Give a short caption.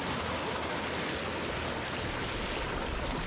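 Sea surf washing against a rocky shore.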